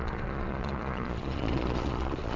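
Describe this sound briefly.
Wind buffeting the microphone, mixed with tyre and road noise from an electric scooter riding over paving stones and a dirt path.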